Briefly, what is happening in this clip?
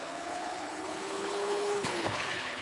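Nissan R32 Skyline GTS-T rally car's turbocharged straight-six revving hard.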